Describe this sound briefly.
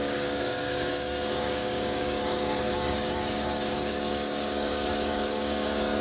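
Ryobi electric pressure washer running with its spray hissing.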